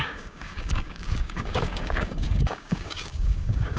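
Footsteps scuffing and crunching on dirt and rock while pushing through brush, with irregular small snaps and scrapes. A few low thumps come through in the middle and toward the end.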